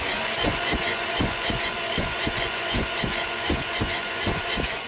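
5.7-litre Hemi V8 being cranked over on its starter without firing, with the valve cover off: a steady starter whine with a regular pulse about four times a second. The engine has no compression on cylinder 8, which the owner puts down to a valve hanging open.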